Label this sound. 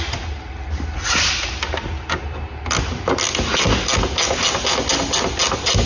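ratchet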